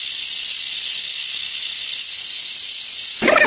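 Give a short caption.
Steady hiss of water spraying inside a running dishwasher, heard from within the tub.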